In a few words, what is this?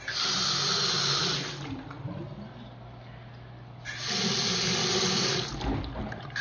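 faucet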